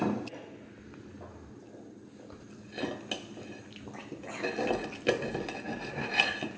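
Knife and fork clinking and scraping on a ceramic dinner plate as steak is cut, in short scattered clinks starting about two and a half seconds in.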